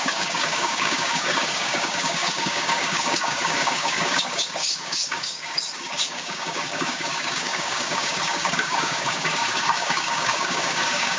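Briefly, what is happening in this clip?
Stream of water pouring steadily into a large stainless steel basin already full of water, a constant splashing gush.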